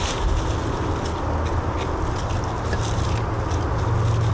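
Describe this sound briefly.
Tree-climbing gear in use: boots stepping onto metal climbing sticks and rope aiders, giving scattered clicks, knocks and scrapes against the trunk, over a steady low rumble.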